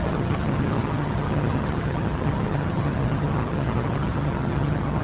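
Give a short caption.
Steady rush of swift river water from the South Platte, running a little high, with wind buffeting the microphone.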